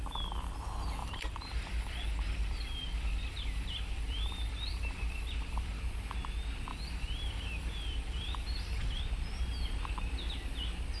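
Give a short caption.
Birds chirping throughout with many short calls that glide up and down.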